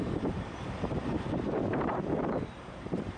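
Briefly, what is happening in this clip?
Truck-stop vehicle noise.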